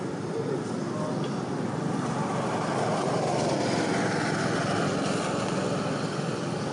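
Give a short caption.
A vehicle passing by.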